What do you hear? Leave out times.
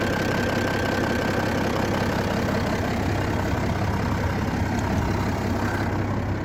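Zetor 16245 Turbo tractor's six-cylinder turbo diesel idling steadily.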